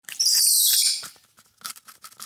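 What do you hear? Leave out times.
A rapid string of different animal sounds spliced one after another.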